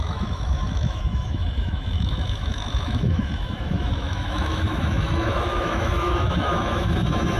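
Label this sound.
tractor engine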